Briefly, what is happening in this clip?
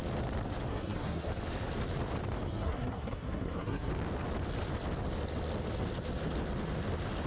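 Cabover Peterbilt's diesel engine pulling the loaded trailer away from a stop and up to highway speed, with a couple of brief dips in the engine sound. Heavy wind rush on the microphone and tyre roar run under it.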